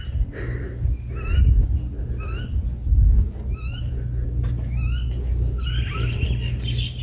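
A bird giving short calls about once a second, each a quick down-and-up note. Two low thumps about one and a half and three seconds in are the loudest sounds, over a faint low hum.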